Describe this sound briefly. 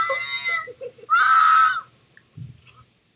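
Two high-pitched screams.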